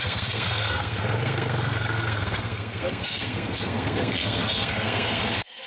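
Motorcycle engine running close by, a steady low drone with an even pulse, under street voices; it cuts off suddenly at the end.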